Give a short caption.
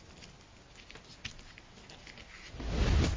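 Nitrile-gloved hands handling and pulling apart a raw chicken thigh: faint, scattered sticky clicks and crackles of wet skin and flesh.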